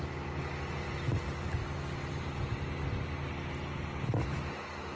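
Steady low engine drone of nearby construction machinery, with wind on the microphone. Two short thumps break through, about a second in and again, louder, about four seconds in.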